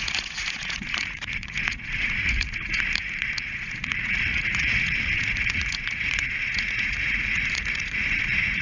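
Wind and rough sea rushing past a sailing yacht's bow, with a steady hiss and frequent sharp ticks from spray striking the camera.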